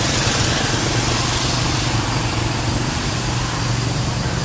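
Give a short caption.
Outdoor ambience with a steady low rumble of road traffic.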